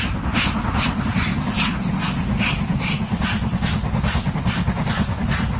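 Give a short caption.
British steam locomotive working hard as it passes at the head of a passenger train: a steady low rumble.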